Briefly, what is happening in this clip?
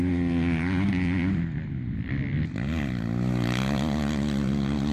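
Enduro motorcycles racing past one after another on a dirt track, their engines revving up and down in pitch through the turns and gear changes, getting louder as each bike passes close.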